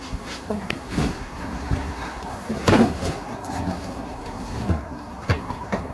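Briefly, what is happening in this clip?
Scattered knocks and scrapes from handling a wooden pigeon box with a wire-mesh lid while reaching in to catch a bird.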